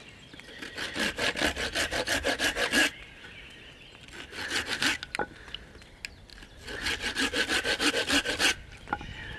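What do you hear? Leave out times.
Bahco Laplander folding saw cutting a stop cut into a sweet chestnut log, with teeth that cut on both the push and the pull stroke.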